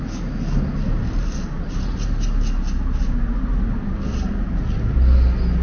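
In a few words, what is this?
razor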